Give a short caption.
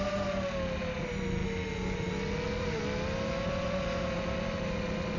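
Mini FPV quadcopter's brushless RCX 1806 motors spinning 5040 three-blade props, heard from the onboard camera: a loud, steady whine that rises and falls in pitch with the throttle.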